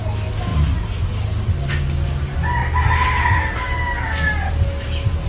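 A rooster crowing once, a single call of about two seconds starting about two and a half seconds in and falling away at the end, over a steady low hum.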